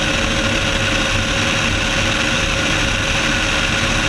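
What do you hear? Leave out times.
Steady drone of a Cessna 172's piston engine and propeller in cruise flight, heard inside the cabin, holding an even pitch and level throughout.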